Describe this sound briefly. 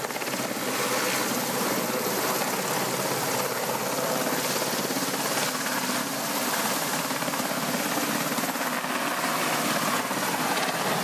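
Large military helicopter hovering low and coming down to land: loud, steady rotor and engine noise.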